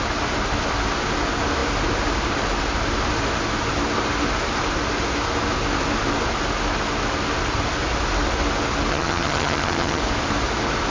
Berlin Buch, Deutschland - water level regulator
water level regulation between nearby Karpfenteich pond and Lietzengraben ditch, sound of water flowing through the pipe
(Sony PCM D50)